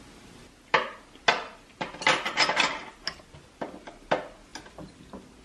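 Metal fork knocking and scraping on a ceramic plate while picking up a forkful of food: a run of sharp clinks, two single ones, then a quick cluster, then a few more spaced out.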